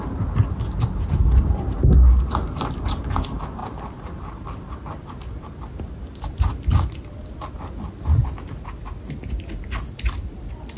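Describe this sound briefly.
White lop rabbit chewing a cucumber: faint, quick, crunchy nibbling throughout.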